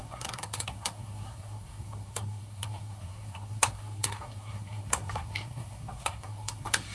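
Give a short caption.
Irregular small clicks and taps as a PCI graphics card is handled and pressed into its slot on a Power Mac G3 logic board, over a low steady hum.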